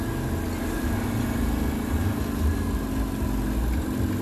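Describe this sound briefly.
An ATV's engine runs steadily while riding, with low rumble from wind on the microphone.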